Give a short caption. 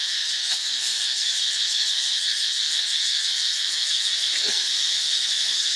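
Steady chorus of buzzing insects, a dense high-pitched drone with a fine rapid pulse that holds level throughout.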